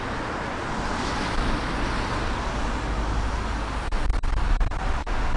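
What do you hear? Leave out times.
Road traffic on a city street with wind buffeting the microphone.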